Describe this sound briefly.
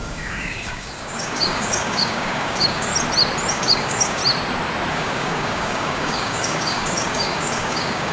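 Outdoor nature ambience: a steady rushing noise with a small bird singing over it in four short bursts of quick, high chirps.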